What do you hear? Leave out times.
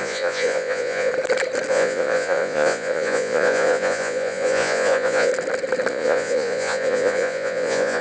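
Mountain-bike riding noise picked up by an action camera on the bike.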